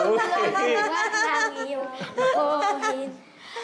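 Several people talking and laughing over one another, with a brief lull near the end.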